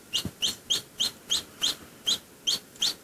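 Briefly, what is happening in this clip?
A hatching Black Australorp × Barred Rock chick peeping as it works out of its shell.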